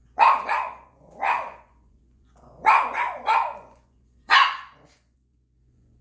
Sound effects > Animals
ANMLDog-Samsung Galaxy Smartphone, CU Cavalier Poodle, Barking Nicholas Judy TDC
A cavalier poodle barking. Performed by Kylie's dog, Umbral. Also useful for a puppy.